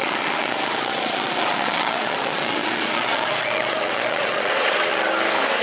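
Several school bus engines running hard together in a racing pack, a steady mix of engine drones at different pitches that drift slightly up and down.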